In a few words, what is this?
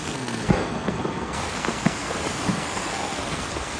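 rain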